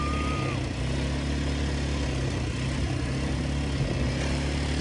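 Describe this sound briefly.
Quad bike engines running at a steady throttle.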